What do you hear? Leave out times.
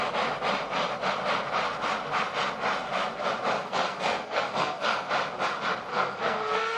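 Two 0-4-0 industrial steam tank locomotives working hard, hauling a loaded mineral train up a steep 1 in 19 gradient: rapid, even exhaust beats with steam hiss.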